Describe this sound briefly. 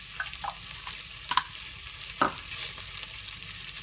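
Cubed potatoes sautéing in butter with onion and garlic in a stainless steel saucepan, sizzling steadily, with a few sharp clicks and pops scattered through.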